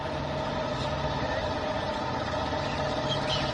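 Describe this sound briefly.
A group of Royal Enfield Bullet motorcycles running slowly together, their single-cylinder engines growing gradually louder as the formation comes closer.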